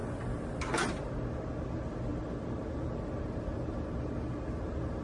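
Mesh pool-safety-fence gate latching shut with one sharp click about half a second in, over a steady low background hum.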